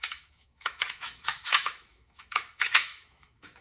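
FN Five-seveN pistol's steel slide and polymer frame clicking and clacking as they are worked together by hand during reassembly: an irregular run of sharp clicks, the loudest a little before the middle and about three seconds in.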